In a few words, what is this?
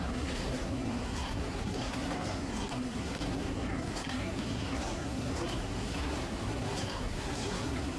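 pad printer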